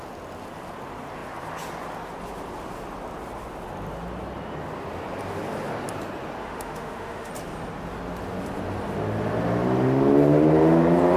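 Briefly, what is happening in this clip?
Street traffic heard from a moving bicycle: a steady hum of road noise.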